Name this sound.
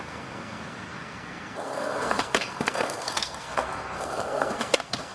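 skateboard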